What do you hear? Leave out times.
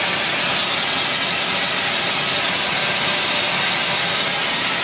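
Steam locomotive standing in steam, with a steady loud hiss of escaping steam and a faint low hum beneath it.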